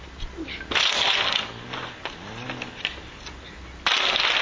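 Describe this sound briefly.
Bamboo being chopped and split with a machete: a run of sharp knocks and clatters.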